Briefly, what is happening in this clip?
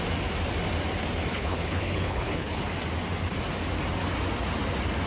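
Steady outdoor city ambience: a low rumble of street traffic with a few faint ticks.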